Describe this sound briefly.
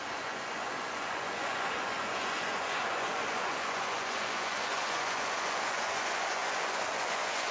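Surf breaking on a beach in slow swells, with wind on the microphone.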